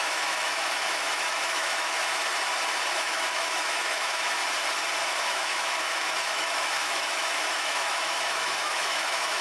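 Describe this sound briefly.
Vacuum cleaner running with a steady, even rushing hiss.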